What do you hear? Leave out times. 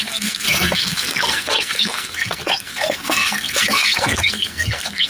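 Teetar (partridge) chicks cheeping softly, with many short clicks as they peck and scratch at grit.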